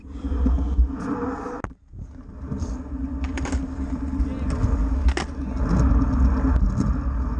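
Scooter wheels rolling over skatepark concrete with a steady, loud rumble. The rumble cuts out briefly at the start and again about one and a half seconds in, and a few sharp clicks come later.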